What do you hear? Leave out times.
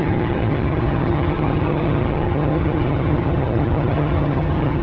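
Jet airliner engines idling on the ground, a steady rumble with several hum tones.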